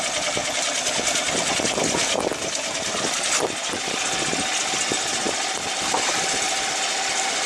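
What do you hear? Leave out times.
Suzuki 140 outboard motor idling steadily, with scattered light knocks and clicks.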